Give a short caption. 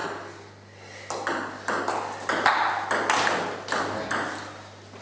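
Table tennis rallies: the ball clicking in quick series off the paddles and the table, in two long bursts of play with pauses between points.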